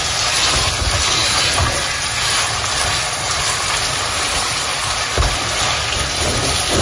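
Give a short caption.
Marinated chicken sizzling as it fries in oil and spices in a non-stick pot, with a spatula stirring and scraping through it now and then.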